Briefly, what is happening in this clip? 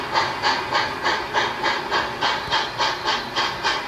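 Chesapeake & Ohio 4-8-4 steam locomotive No. 614 working under steam.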